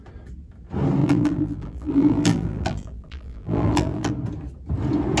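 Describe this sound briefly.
Dresser drawers sliding open and shut, four strokes in all, with sharp knocks as they reach their stops.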